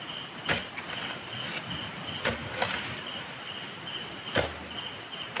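A long pole jabbed hard into a mud crab burrow, striking three times about two seconds apart, the last strike the loudest. A steady high insect trill goes on underneath.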